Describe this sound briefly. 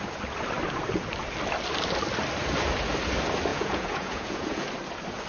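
Ocean surf: waves breaking and washing in.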